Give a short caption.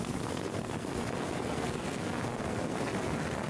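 3DR Solo quadcopter's electric motors and propellers whirring steadily in flight, heard from the camera mounted on the drone itself: a steady low hum over a wash of rotor and wind noise.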